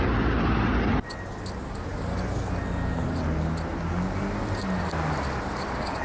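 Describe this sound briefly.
City street traffic noise.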